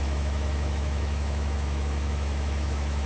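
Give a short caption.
Large band sawmill running steadily, its drive giving a constant low hum under an even whirring noise.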